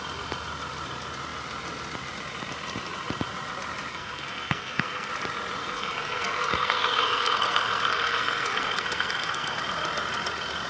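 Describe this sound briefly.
Self-built G-scale model of the Zittau railcar VT 137 with its trailer coaches running on garden-railway track. Its electric drive gives a steady whine, and its wheels click now and then on the rails.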